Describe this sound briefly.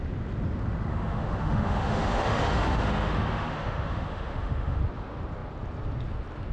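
Wind rumbling on the microphone over the wash of sea water on a rocky shore.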